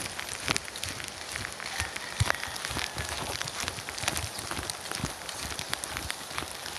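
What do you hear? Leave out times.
Steady rain, with many close, sharp raindrop taps.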